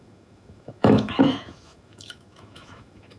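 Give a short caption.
Close-up mouth sounds of a person eating raw seafood sashimi: scattered soft chewing, smacking and small clicks.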